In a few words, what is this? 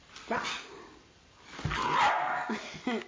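dog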